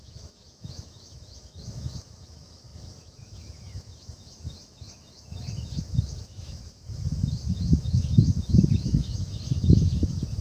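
Wind buffeting the microphone in gusts, much stronger from about six and a half seconds in, over a high chirp repeated steadily about three times a second from a small creature.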